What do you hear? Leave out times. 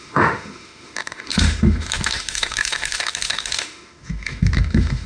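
Spinning fishing reels being handled and oiled: scattered knocks, scrapes and clinks of metal reels on a towel-covered table.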